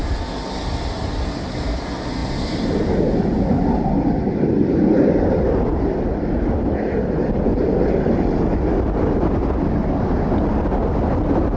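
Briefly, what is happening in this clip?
Strong wind buffeting the microphone over steady airport hum beside a parked Boeing 727-200 freighter.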